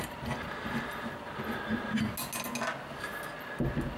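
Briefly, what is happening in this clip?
Handling noise as a Blue Yeti microphone is unscrewed and pulled out of its desk stand: scattered clicks, knocks and rubbing of the parts against each other and the tabletop.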